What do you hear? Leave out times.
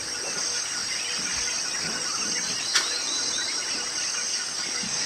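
A steady, high-pitched chorus of insects in tropical forest, running without a break.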